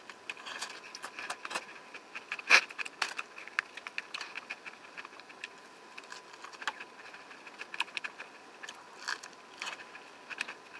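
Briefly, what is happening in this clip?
Aluminium foil crinkling and crackling as a foil-wrapped sandwich is opened and handled.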